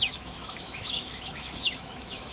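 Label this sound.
songbird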